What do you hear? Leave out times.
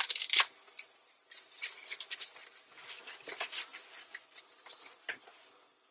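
Hands-on handling noise in a small room.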